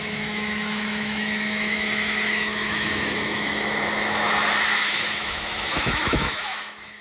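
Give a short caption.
Kaeser ASD 50 T SFC inverter-driven rotary screw air compressor running on load, a steady machine hum with a held low tone.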